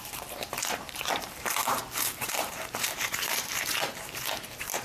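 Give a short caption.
A dog biting into and chewing puffed rice biscuits, crisp crunches coming in irregular bursts with short pauses between.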